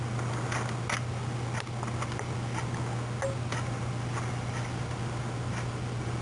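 Small sharp plastic clicks, about four in the first three and a half seconds, as a needle catches loops on the pegs of a plastic circular knitting machine, over a steady low hum.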